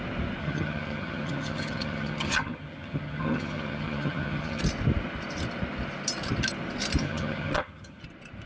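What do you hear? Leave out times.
Stainless steel camping bowls and a gas-canister camp stove being handled and assembled, with a wire grill grate set on top: scattered clicks, clinks and light metal knocks over a steady background hum.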